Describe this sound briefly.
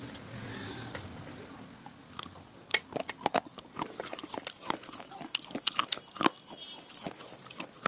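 Close-miked chewing of biscuit pieces soaked in a red paste.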